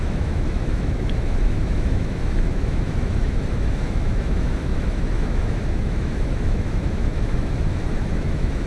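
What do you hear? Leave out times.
Audi 1.8T inline-four turbo engine running at idle, a steady low rumble heard close up in the engine bay.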